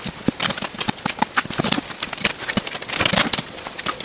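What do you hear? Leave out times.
Irregular taps and scrapes of gloved hands and a putty knife spreading a wet coat of Satanite refractory coating over the furnace lining and lid.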